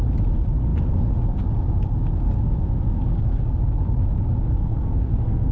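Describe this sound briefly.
Car driving on a rough dirt road, heard from inside the cabin: a steady low rumble of engine and tyres on the unpaved surface.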